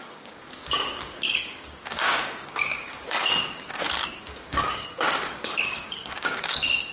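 A badminton rally: sharp racket strikes on the shuttlecock, several times, the loudest about one and a half seconds in, with short high squeaks of court shoes on the hall floor between them.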